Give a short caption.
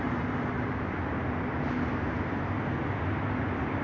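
Steady, blended hum of city road traffic.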